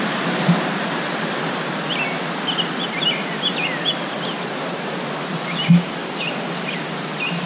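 Night-time outdoor ambience: a steady hiss with scattered faint, high, short chirps from small animals. Two dull thumps break in, a small one under a second in and a louder one about six seconds in.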